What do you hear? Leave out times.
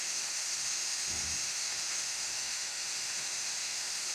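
Chopped tomatoes and chillies sizzling in hot oil in a non-stick kadai as they soften: a steady, even hiss, with a faint thud or two.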